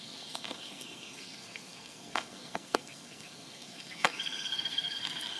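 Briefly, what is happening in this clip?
Light spring rain falling steadily.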